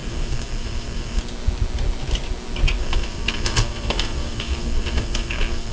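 Typing on a computer keyboard: a scattered run of single keystrokes as a short command is typed, over a steady low hum.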